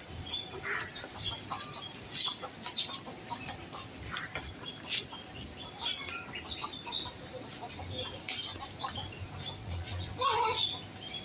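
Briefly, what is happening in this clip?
Domestic chickens clucking.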